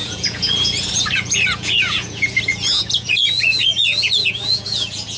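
Several caged songbirds chirping and whistling at once, short overlapping calls and sliding whistled notes.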